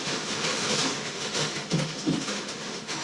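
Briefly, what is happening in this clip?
Plastic bags and food packaging rustling, with small knocks and clinks, as items are handled and taken out of a fridge.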